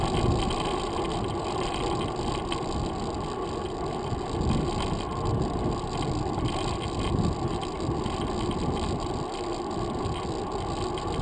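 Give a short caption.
Mountain bike riding on a paved trail, heard through a handlebar-mounted GoPro Hero 2.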